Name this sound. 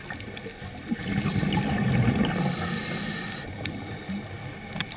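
scuba bubbles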